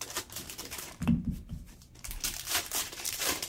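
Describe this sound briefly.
Foil packs of Panini Contenders Football trading cards being torn open and crinkled by hand, in irregular bursts of tearing and rustling.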